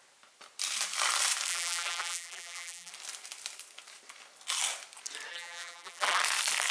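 Crisp crust of a homemade loaf crackling and crunching close to the microphone as it is handled and bitten into, in a few bursts, the loudest near the end.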